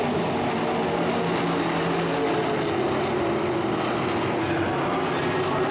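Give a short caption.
A field of winged sprint cars racing on a dirt oval, several methanol-burning V8 engines running hard together without a break. Their pitch rises and falls as the cars go through the turns.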